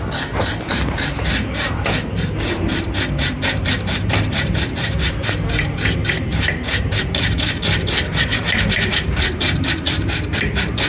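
Small brush scrubbing a car stereo's circuit board with isopropyl alcohol in quick back-and-forth strokes, about four or five a second, cleaning off solder residue left from desoldering.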